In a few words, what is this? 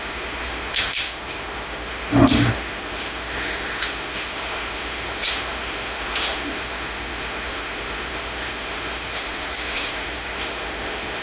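phone taps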